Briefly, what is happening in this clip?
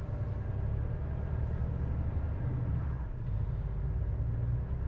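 Steady low engine and road rumble inside a truck's cab while driving.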